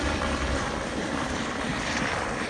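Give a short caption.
Floodwater rushing along a street in spate, a steady noise.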